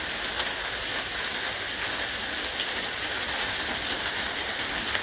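Steady, even hiss with no distinct events, like light rain or background noise.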